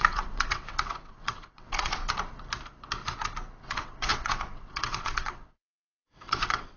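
Typing on a computer keyboard: a quick run of keystrokes that stops about five and a half seconds in, then two short clusters of keys.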